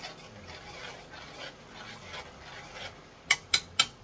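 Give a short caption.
A spoon stirring and scraping through gravy in a cast-iron pan.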